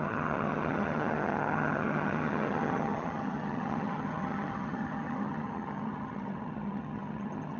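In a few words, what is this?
vehicle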